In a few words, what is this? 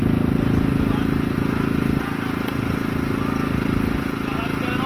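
shouting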